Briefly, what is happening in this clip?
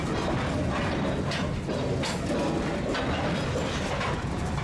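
Covered hopper cars of a freight train rolling slowly past close by: a steady low rumble of wheels on rail, broken by irregular clicks and clanks from the wheels and couplers.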